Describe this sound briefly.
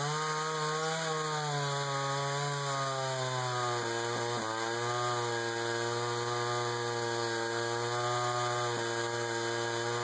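Echo CS-500VL two-stroke chainsaw with a 20-inch bar running at high revs while cutting through a large slab of red oak.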